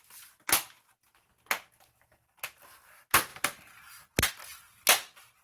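Plastic back cover of a Planar PX2210MW monitor snapping onto the case as its clips are pressed home: about seven sharp plastic snaps, roughly one a second, with smaller clicks between.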